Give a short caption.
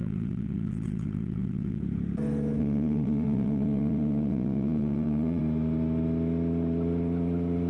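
Yamaha MT-09's 890 cc inline-three engine through a Revoc SP full exhaust system, ridden on the road. The engine note rises and falls with the throttle.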